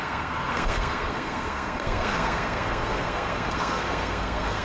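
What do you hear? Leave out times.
Longboard wheels rolling over the pavement of a cycle lane, with road traffic alongside.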